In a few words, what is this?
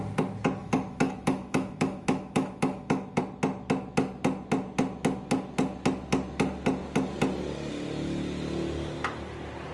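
lathe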